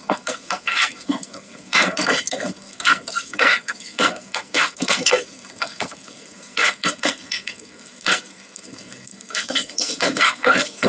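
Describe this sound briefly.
A slotted spatula stirring chopped onion and garlic in hot oil in a nonstick frying pan: many irregular scrapes and taps against the pan over a light sizzle.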